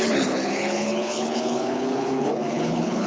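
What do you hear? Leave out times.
Several superbike racing motorcycles on a road circuit, engines running at high revs as they ride through a bend one after another. Overlapping engine notes keep rising in pitch, cutting back and rising again as the bikes accelerate and shift up through the gears.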